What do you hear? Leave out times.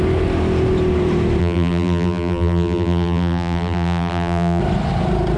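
Rental go-kart engine heard from on board during a race, running hard with its pitch rising and falling as the throttle comes on and off through the corners.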